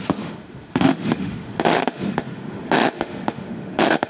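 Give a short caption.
Beraq aerial firework shells bursting.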